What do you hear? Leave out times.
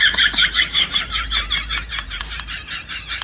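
A rapid, high-pitched cackling laugh, a long run of quick repeated notes that slowly fades.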